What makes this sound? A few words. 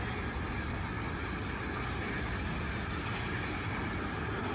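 freight train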